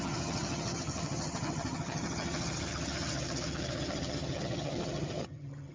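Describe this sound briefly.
Small motorcycle engine of a homemade mini buggy running as the buggy drives along, with a steady engine drone throughout.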